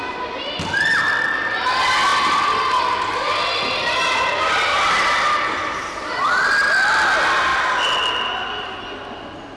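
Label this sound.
children cheering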